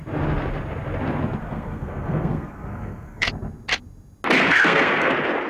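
A long, low rumble that swells in just after the start, with two sharp clicks near the middle, then a sudden loud burst of noise about three-quarters of the way through.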